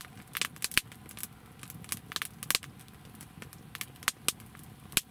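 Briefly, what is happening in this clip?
Wood fire crackling.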